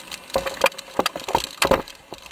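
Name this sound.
knocking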